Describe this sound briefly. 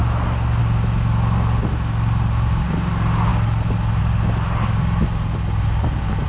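Triumph motorcycle engine running at a steady cruise, with wind noise buffeting a chest-mounted camera's microphone.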